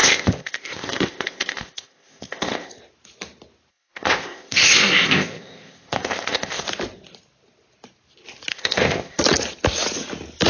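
Packaging being handled: crinkling and tearing in irregular bursts, with the longest and loudest tear about three and a half to four and a half seconds in.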